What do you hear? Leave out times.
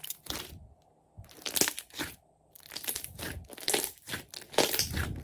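Hands kneading and squeezing a large lump of glossy slime.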